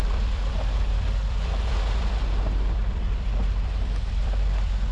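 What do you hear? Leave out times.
Steady low rumble of a Peugeot 406 being driven through heavy rain, heard from inside the cabin, with an even hiss of rain and wet road noise over it.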